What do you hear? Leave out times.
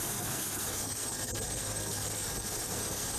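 Military helicopter on a ship's flight deck running with its rotor turning.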